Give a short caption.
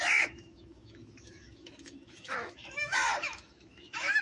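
House crows cawing.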